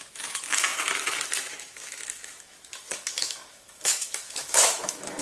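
A sheet of coroplast (corrugated plastic) being cut by hand, in three crackling, scraping stretches of about a second each.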